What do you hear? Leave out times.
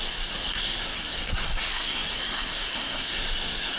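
Waves washing on the rocks give a steady background.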